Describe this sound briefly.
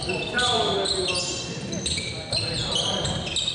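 Basketball bouncing on a hardwood gym floor, with players' voices and many short, high squeaks like sneakers on the court, echoing in a large gym.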